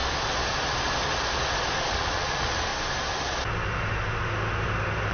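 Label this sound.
aircraft, explosion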